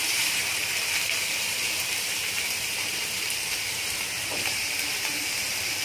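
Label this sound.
frying onions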